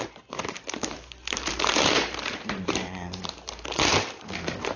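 Plastic courier mailer bag crinkling and rustling as it is handled and pulled open, loudest about two seconds in, with a short sharp crackle about four seconds in.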